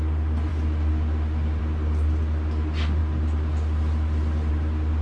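Steady low hum of a motor running, with a short hiss about three seconds in.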